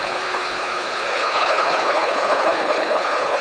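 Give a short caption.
Sport motorcycle engine running hard at speed, heard from a camera on the bike under heavy wind rush.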